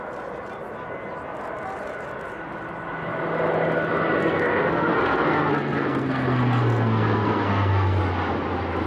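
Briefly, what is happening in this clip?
Alenia C-27J Spartan's twin Rolls-Royce AE 2100 turboprops during a fast, low display pass.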